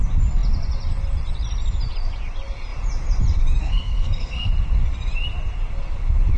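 Small songbirds singing in short high phrases and trills, with a few rising whistled notes in the second half, over a steady low rumble of wind on the microphone.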